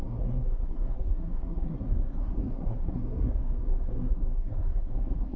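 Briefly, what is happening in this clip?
Steady low rumble of a car driving at road speed, heard from inside the cab: tyre and engine noise with no breaks.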